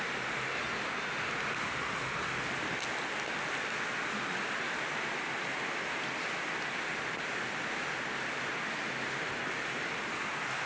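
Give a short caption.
A steady hiss of background noise.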